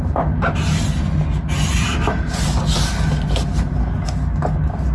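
Scoring tool drawn along the grooves of a scoring board, creasing cardstock: several short scraping, rubbing strokes, with a few light clicks in the first second.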